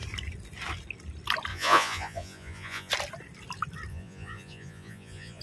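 A hand sloshing through shallow, muddy stream water between rocks, with a few short splashes about 0.5, 1.5 and 3 seconds in, then faint dripping and trickling.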